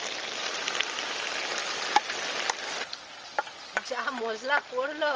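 Mutton frying in a wok with onion and tomato, sizzling steadily as the yogurt spice paste goes in; the sizzle dies down after about three seconds, and a voice comes in near the end.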